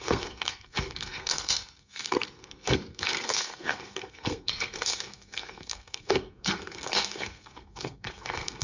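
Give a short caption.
Hands kneading, squeezing and folding a large lump of thick slime, giving an irregular run of sharp clicks and pops as it is pressed.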